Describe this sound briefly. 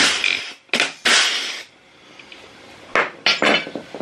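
Power rivet tool setting blind (pop) rivets to fasten the leather cover to the seat: each pull ends in a sharp snap as the rivet's mandrel breaks.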